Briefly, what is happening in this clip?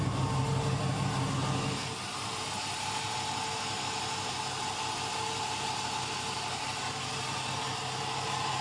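1999 Dodge Ram's 5.9-litre V8 idling steadily, warmed up after a cold start.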